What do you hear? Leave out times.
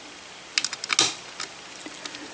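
Irregular small metallic clicks and ticks of a hook pick lifting and probing the pin stacks of a Sargent 5-pin lock cylinder held under tension-wrench pressure, during single-pin picking.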